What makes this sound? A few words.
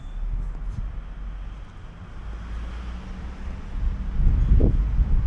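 street ambience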